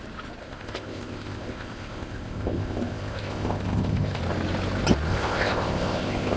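Four-door Jeep Wrangler's engine running at low revs as it crawls through a deep rut over rocks, its note slowly getting louder. A single sharp knock about four and a half seconds in.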